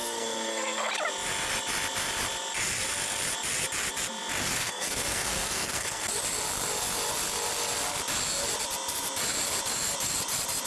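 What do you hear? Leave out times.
Wood lathe spinning a large hardwood blank while a long turning chisel cuts into it: a harsh scraping that comes and goes in long stretches over the steady whine of the lathe.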